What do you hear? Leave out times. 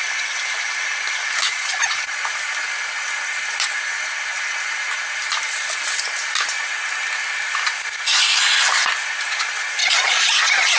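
Repeated short rustling and crinkling noises as gloved hands lay a self-adhesive waterproofing corner patch and press it into place, over a faint steady hiss.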